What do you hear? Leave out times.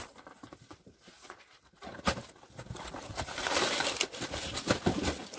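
A cardboard shipping box being opened and unpacked by hand. Scattered knocks and scrapes come first.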